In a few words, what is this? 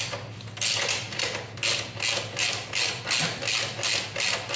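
ratchet wrench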